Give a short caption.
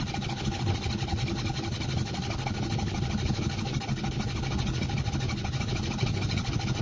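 Hand hacksaw cutting a hardened-steel wheel brace held in a lathe chuck: a continuous rasping cut with a ringing pitched tone from the blade and the hard steel.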